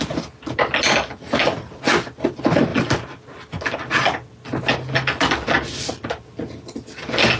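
Rummaging through craft supplies: a string of separate knocks, clicks and rustles as things are moved about and a drawer or box is handled, the loudest knock about half a second in.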